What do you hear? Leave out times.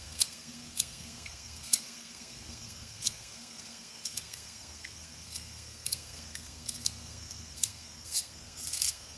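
Whittling knife slicing small chips from an Eastern white pine carving.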